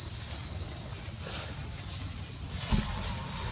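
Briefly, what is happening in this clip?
Steady, high-pitched drone of an insect chorus.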